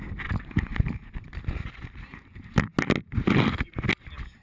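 Handling noise on an action camera: skin and fingers rubbing, scraping and knocking against the camera. There are many irregular knocks, and a longer, louder stretch of rubbing about three and a half seconds in.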